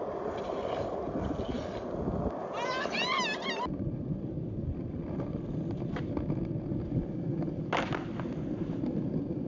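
Skateboard wheels rolling steadily over pavement, with one sharp clack of the board hitting the ground just past seven and a half seconds in.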